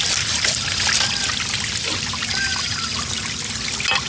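Water trickling and dripping onto wet concrete, with small splashes and one sharp tap about four seconds in.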